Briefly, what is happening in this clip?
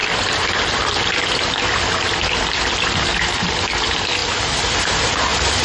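Raw potato strips deep-frying in hot oil in a cast-iron skillet: a steady sizzle made of many small crackling pops.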